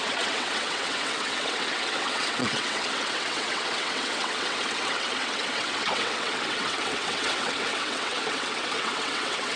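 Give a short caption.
Shallow creek water running steadily and splashing into a small pool. A few short sharp clicks sound over it.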